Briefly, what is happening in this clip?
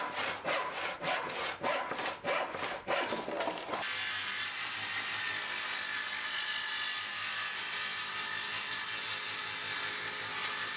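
A push broom sweeping sawdust in scattered strokes.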